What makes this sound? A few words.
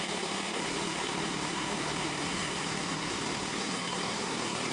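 small engine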